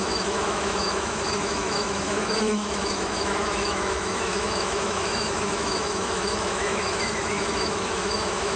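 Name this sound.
buzzing drone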